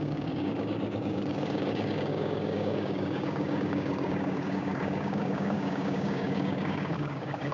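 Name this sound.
boat motor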